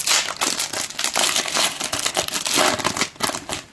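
Foil trading-card sachet being torn open and crinkled in the hands: irregular crackling, sharpest about a third of a second in and again just before three seconds.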